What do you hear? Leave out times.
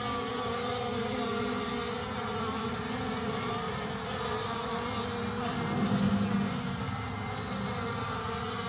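Honeybee colony buzzing at an opened hive: a steady hum of many wingbeats that wavers slightly in pitch.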